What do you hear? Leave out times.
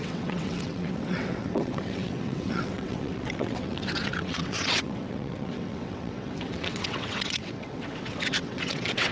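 Magnet-fishing rope being hauled in by gloved hands.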